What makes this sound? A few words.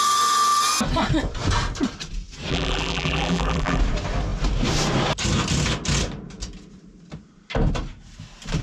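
power drill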